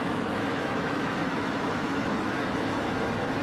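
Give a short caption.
Steady running of a Cat 6015B mining excavator's diesel engine: a constant, even rumble with a low hum. It starts and cuts off abruptly with the inserted machine footage.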